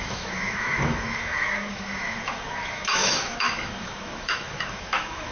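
Eating sounds at a table as dhido and chicken curry are eaten by hand. A short, loud mouth noise comes about three seconds in, followed by a few sharp clicks. A faint tone recurs in the background.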